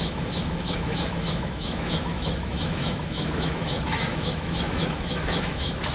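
Thew Type O steam shovel's steam engine running, its exhaust chuffing in an even beat of about three a second over a low steady hum.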